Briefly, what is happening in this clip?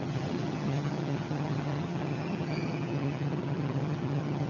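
New York City subway 2 train (R142 cars) rolling into the station along the platform.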